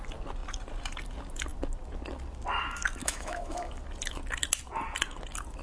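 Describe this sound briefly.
The shell of a raw langoustine crackling and clicking as it is broken and peeled apart by hand, with some chewing in between.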